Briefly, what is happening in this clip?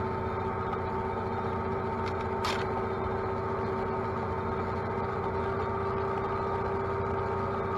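John Deere utility tractor's diesel engine running steadily at working revs, heard from the operator's seat.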